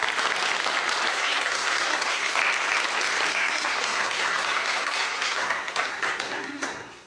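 Congregation applauding: a dense, steady clatter of many hands clapping that dies away over the last couple of seconds and cuts off just before the end.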